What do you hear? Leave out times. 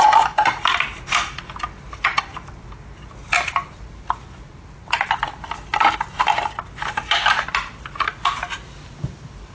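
Irregular clacks, knocks and clicks of a hard plastic project-box enclosure and metal hand tools being picked up, set down and handled on a cutting mat.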